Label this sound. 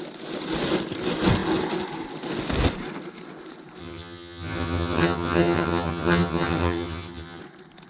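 handling noise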